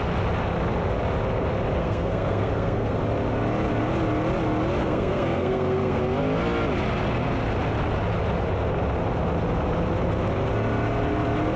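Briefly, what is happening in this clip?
V8 dirt late model race engines running hard on a dirt oval.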